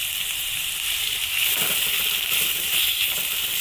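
Sliced onions sizzling in hot coconut oil in a pan. From about one and a half seconds in, a silicone spatula stirs and scrapes them.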